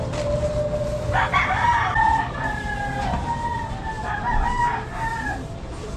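A rooster crowing: one long call that starts with a loud onset about a second in and holds for about four seconds before dying away.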